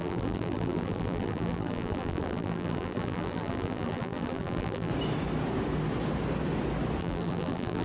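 Kintetsu 2800 series electric train running slowly into a station platform as it comes in to stop, with a steady rumble of wheels and running gear. There is a brief high squeal near the end.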